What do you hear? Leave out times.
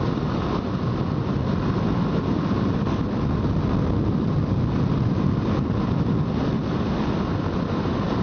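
Steady rush of wind over the microphone on a Yamaha Factor 150 motorcycle riding fast, with the bike's single-cylinder engine running underneath.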